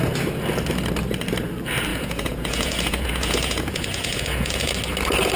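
Airsoft guns firing on full auto: fast rattling bursts of clicks, about twenty a second, starting about two and a half seconds in and getting louder near the end.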